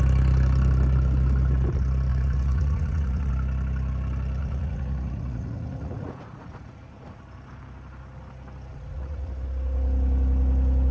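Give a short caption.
Bernards W1050C compact wheel loader's diesel engine running steadily.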